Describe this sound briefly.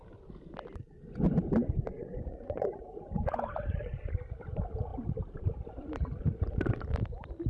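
Stream water running over rocks.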